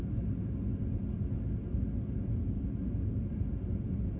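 Cabin noise of a Boeing 737 rolling on the runway after landing: a loud, steady low rumble of engines and wheels on the concrete.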